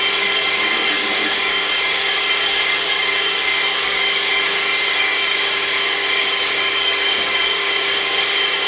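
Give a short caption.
FE magnetic drill's motor running as its annular cutter bores through a steel plate, a steady whine of several held tones at one constant level.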